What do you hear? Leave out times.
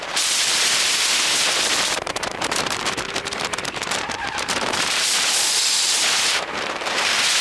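Holden VE Commodore SS-V's 6.0-litre V8 running hard under throttle as the car drifts, its pitch gliding up and down, over a heavy roar of wind buffeting the outside-mounted microphone.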